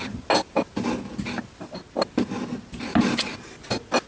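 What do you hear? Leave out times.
Parting insert shaping an external slot in a cast iron (GG25) workpiece by hand strokes of a milling machine quill.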